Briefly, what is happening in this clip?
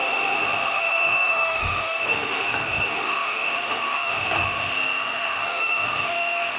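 Electric hand mixer running steadily with a high-pitched motor whine, its beaters working through creamed butter and sugar as eggs are beaten in for cake batter.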